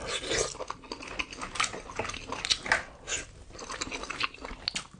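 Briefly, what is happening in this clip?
Cooked king crab leg shells cracking and crunching as gloved hands break them open.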